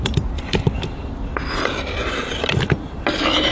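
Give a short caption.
Kitchen knife scraping sliced tomatoes off a wooden cutting board into an aluminium kazan: a scatter of light knocks.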